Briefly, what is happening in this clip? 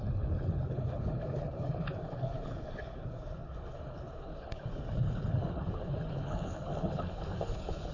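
Muffled underwater ambience: a steady low rumble of water noise, broken by a few sharp clicks.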